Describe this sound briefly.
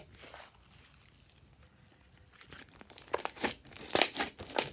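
Hands squeezing and kneading a large mass of glossy slime, making a rapid, irregular string of sticky pops and clicks.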